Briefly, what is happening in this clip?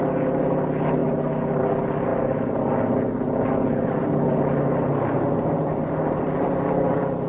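Propeller aircraft engines droning steadily, their pitch rising and falling as the planes dive and climb.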